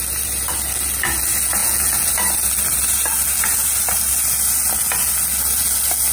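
Diced capsicum sautéing in butter and oil in a stainless steel pot: a steady sizzle, with scattered light clicks and scrapes of a spoon stirring against the pot.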